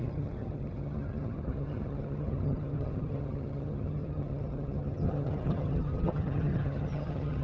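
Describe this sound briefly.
Wind buffeting the microphone in gusts, a low rumble, with the faint drone of a distant motor underneath.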